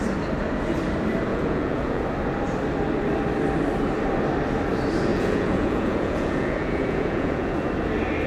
Sounds of the Istanbul Biennial
Ambient sounds of the Antrepo No.3 exhibition hall during the 11th Istanbul Biennial
Beyoğlu/Istanbul Province, Turkey